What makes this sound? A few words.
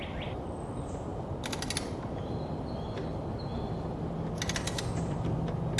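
ratchet wrench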